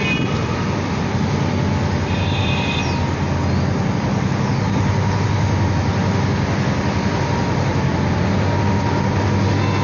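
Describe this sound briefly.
Distant diesel locomotives of a triple-headed ore train approaching, a low steady engine rumble growing slowly louder.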